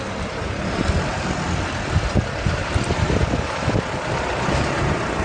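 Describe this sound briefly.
Tractor diesel engine running while its rear hydraulic tipping bucket tilts and dumps a load of soil.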